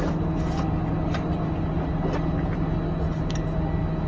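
A steady low mechanical hum, with a few light clicks scattered through it.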